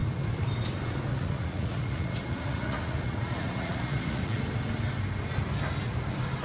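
A steady low rumble that swells a little, with a few faint clicks, while a red plastic hand fan is waved over a charcoal grill.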